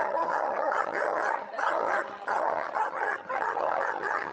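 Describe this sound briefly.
A kuvasz barking loudly and rapidly without pause, as a helper provokes it in a breed-survey temperament test of its aggression and how fast it calms.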